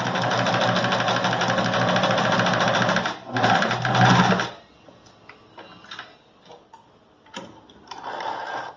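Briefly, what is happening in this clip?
Domestic electric sewing machine stitching in six short runs.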